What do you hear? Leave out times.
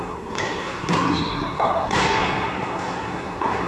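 Badminton rally: rackets striking the shuttlecock in quick exchanges, with trainers squeaking on the wooden court floor and footsteps, all ringing in a large sports hall.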